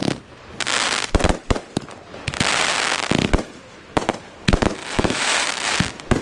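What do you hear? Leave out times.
Consumer aerial fireworks going off in rapid succession: many sharp shots and bangs.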